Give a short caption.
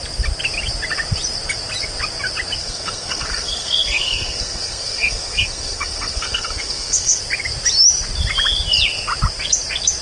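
Stripe-throated bulbuls calling: repeated short, bright chirping phrases over a steady high insect drone.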